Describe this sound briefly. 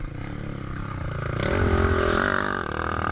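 ATV engine ridden hard along a dirt trail, its revs rising and falling with the throttle.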